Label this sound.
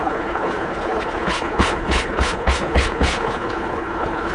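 paper towel rubbing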